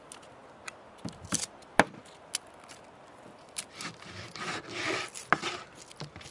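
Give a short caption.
A large kitchen knife chopping veal on a wooden cutting board: irregular sharp knocks of the blade striking the board, with stretches of scraping and rubbing between.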